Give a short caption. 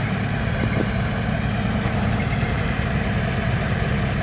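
Cat 311F excavator's diesel engine running steadily while the machine works.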